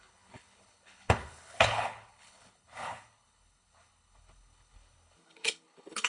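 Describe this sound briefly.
Hands handling a gutted induction cooker and its parts on a wooden tabletop: a string of separate knocks, clicks and light metallic clatter.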